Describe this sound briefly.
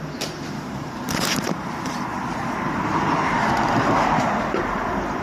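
A car passing on the street.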